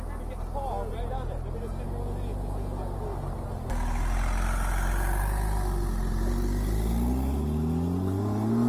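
Porsche 911 Turbo S twin-turbo flat-six running as the car rolls slowly past, growing louder about three and a half seconds in. Over the last two seconds it revs up in a rising pitch as the car accelerates away.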